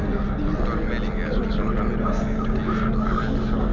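Dense, steady layered soundscape: indistinct voices over a constant low hum and a continuous vehicle-like rumble.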